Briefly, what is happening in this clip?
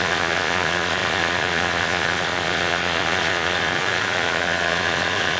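Truck-mounted borewell drilling rig running steadily while drilling, a loud continuous machine drone with a steady low hum, as water and rock cuttings are blown up out of the hole.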